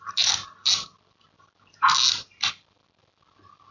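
Handling noise from a Shimano Stradic FL spinning reel as its spool is worked off the shaft: a few short scraping rattles in the first second and two more about two seconds in.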